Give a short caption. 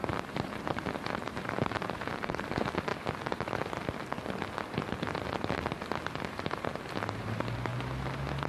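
Steady rain falling, a continuous hiss thick with sharp ticks of individual drops landing.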